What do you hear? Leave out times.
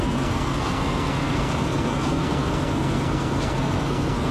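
Helicopter in flight heard from inside the cabin: a loud, steady drone of rotor and engine with a low hum, unchanging throughout.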